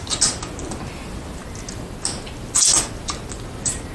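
Close-miked eating of boiled crawfish: small wet clicks and shell crackles as the meat is sucked out, with one louder wet sound nearly three seconds in.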